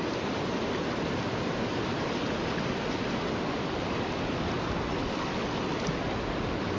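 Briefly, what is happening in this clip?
Fast, shallow river riffle rushing over rocks: a steady, unbroken rush of whitewater.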